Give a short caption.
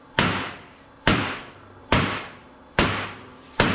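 Hammer blows on metal.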